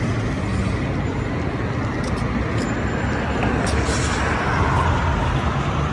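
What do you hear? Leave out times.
A freight train of tank cars rolling along the track: a steady low rumble of wheels on rail, with a few faint clicks.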